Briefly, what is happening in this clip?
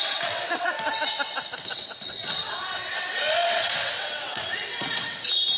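A basketball being dribbled on a hardwood gym floor, a run of sharp bounces, under the chatter of voices in the gym.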